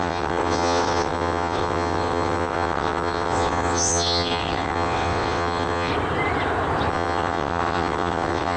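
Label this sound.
bird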